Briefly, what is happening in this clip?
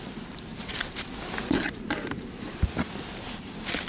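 Hands handling gear in a plastic ice-fishing box: irregular clicks, scrapes and plastic-bag rustling.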